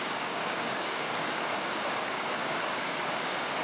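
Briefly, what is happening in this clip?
Steady, even rushing hiss of an outdoor nature ambience, with no gusts, swells or distinct events.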